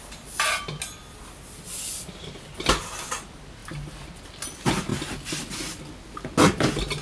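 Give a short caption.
Handling noise close to the microphone: scattered knocks, rubs and light clinks as objects are moved about.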